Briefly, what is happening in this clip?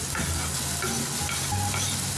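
Sliced chicken breast sizzling as it fries in a pan.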